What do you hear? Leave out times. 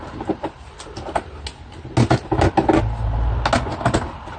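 Irregular sharp plastic clicks and small knocks as the blue retaining clips are worked off the PTFE tube couplers on the back of an Anycubic ACE Pro filament box.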